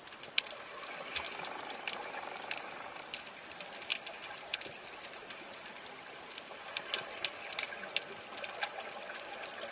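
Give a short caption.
Underwater sound of a rough, surging sea.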